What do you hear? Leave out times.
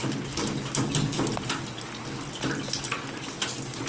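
Water trickling and splashing down a copper cup-style rain chain, dripping from cup to cup into a metal tub below.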